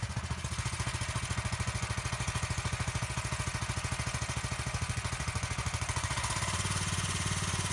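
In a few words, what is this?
tractor engine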